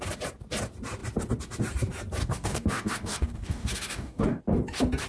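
Microfibre cloth rubbing along a dusty, rusty square steel-tube frame in quick, irregular wiping strokes, with a louder bump about four seconds in.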